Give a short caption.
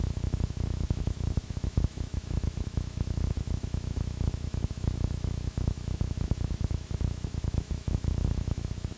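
Blank-tape noise with no program sound: a dense, low crackle and hiss over a steady hum, unchanging throughout.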